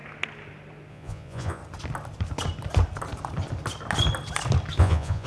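Table tennis rally: the celluloid ball clicking off the rubber-faced bats and the table in a quick, uneven series, with a few heavier thumps from the players' footwork on the court floor.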